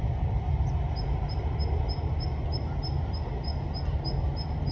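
Steady low outdoor rumble, with a short high peep repeating about three times a second from about a second in.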